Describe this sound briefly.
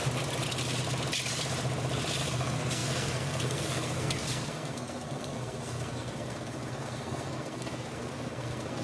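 Concrete mixer's engine running steadily at the building site, with repeated short scraping bursts of shovels working sand and gravel.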